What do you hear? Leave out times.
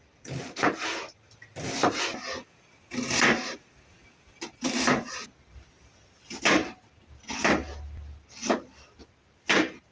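Kitchen knife chopping an onion on a plastic cutting board.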